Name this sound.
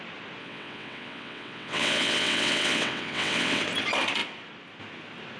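sewing machine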